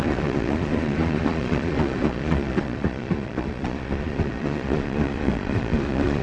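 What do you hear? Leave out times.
Norfolk Southern freight train of tank cars and covered hoppers rolling past close by: the steady, loud rumble and clatter of steel wheels on the rails, car after car.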